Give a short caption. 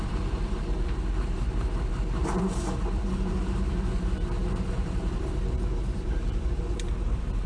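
A car's engine running steadily, heard as a low rumble from inside the cabin.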